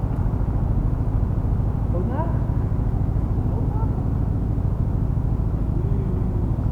Berlin: Vermessungspunkt Friedel- / Pflügerstraße - Klangvermessung Kreuzkölln ::: 06.09.2010 ::: 00:52
Berlin, Germany, 6 September 2010, ~01:00